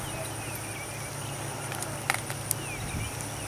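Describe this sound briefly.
Outdoor ambience: faint short bird chirps over a steady high insect drone and a low hum.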